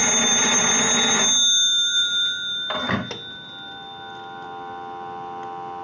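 The Western Electric 317 wall telephone's twin gong bells ring loudly for about two seconds under an analyzer's ring cycle, then stop. About three seconds in there is a clunk as the receiver is lifted off the hook. A steady, quieter dial tone follows, heard from the receiver through an amplified pickup.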